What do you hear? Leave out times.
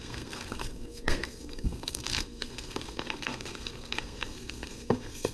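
Blocks of gym chalk crunching and crumbling as they are squeezed by hand and crushed underfoot: a continuous gritty crackle with a few sharper snaps as pieces break.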